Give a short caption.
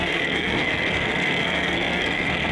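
T-Rex 500 electric RC helicopter heard from its onboard camera: the motor, drivetrain and rotor run with a steady high whine over a rough buzzing drone, unchanging in pitch and loudness.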